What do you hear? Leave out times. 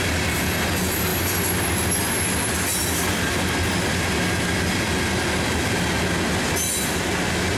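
A CSX freight train's locomotive horn sounds two long blasts, one short and one long, the standard grade-crossing signal, over the diesel engines' rumble.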